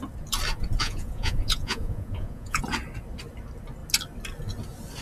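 Close-up eating sounds: chewing with a run of short, irregular wet clicks from the mouth.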